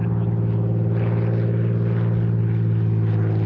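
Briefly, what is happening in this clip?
Supermarine Spitfire's Rolls-Royce Merlin V12 engine running steadily in flight, a constant drone under heavy wind rush.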